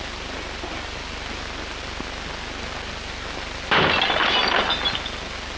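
A hammer smashing a glass pane about three and a half seconds in: one sharp crash followed by about a second of glass shards clattering and tinkling. Before the crash there is only the steady hum and hiss of an old film soundtrack.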